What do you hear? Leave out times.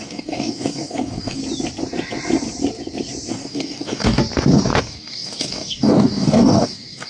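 Long-handled ladle stirring a pot of simmering nettle curry, scraping and knocking against the aluminium pot.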